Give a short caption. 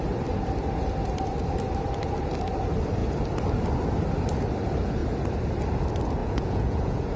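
Snowstorm wind blowing as a steady deep rumble.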